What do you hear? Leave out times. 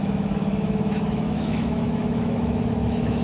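Ribbon blender powder mixer running empty: the electric motor, belt drive and gearbox give a steady hum.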